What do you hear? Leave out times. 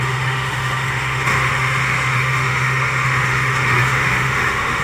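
Kubota L5018 tractor's diesel engine running steadily under load, driving a rotary tiller through grassy soil in first gear, heard from across the field.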